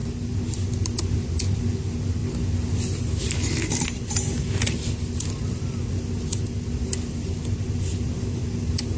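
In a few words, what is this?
loom hook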